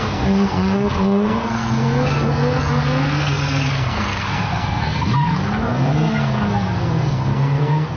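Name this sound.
drift car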